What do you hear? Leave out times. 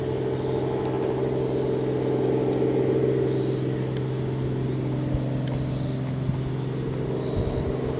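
Small two-bladed helicopter flying overhead: a steady engine and rotor drone that swells and fades a little as it moves across the sky.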